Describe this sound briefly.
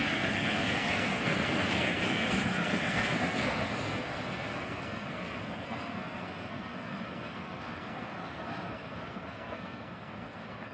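Diesel-hauled express passenger train running through at speed: its coaches pass loudly and steadily along the rails.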